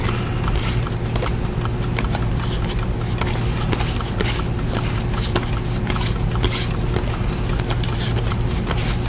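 Glossy 2015 Topps Platinum football cards being flipped one at a time from one stack to another, with soft sliding and a few sharp clicks as cards snap past, over a steady low hum.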